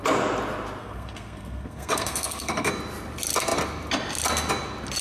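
Hand ratchet on a socket extension clicking in short bursts as its handle is swung back and forth, running a rear subframe bolt in before final torque. A single sharp knock comes just after the start.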